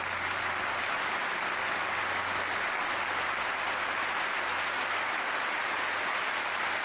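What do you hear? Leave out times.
Large audience applauding, steady dense clapping throughout.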